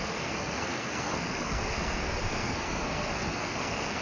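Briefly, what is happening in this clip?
Fast, muddy floodwater surging down a street as a churning torrent: a loud, steady rushing of water.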